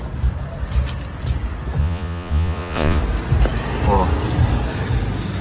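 A Jeep Compass rear door shutting with a single loud thump about two and a half seconds in, over steady rumbling and rustling from the camera being handled.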